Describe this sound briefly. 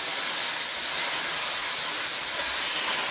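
Shielded metal arc welding with cellulosic stick electrodes on a steel pipe joint, two arcs burning at once: a steady, loud hiss of the welding arcs with no pause.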